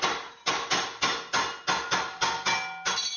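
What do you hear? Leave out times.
Ball-peen hammer striking a thin steel sheet held in a bench vise, bending it over the jaws.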